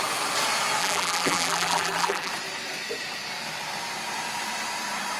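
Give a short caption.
Model railway trains of tank wagons running along the layout's track.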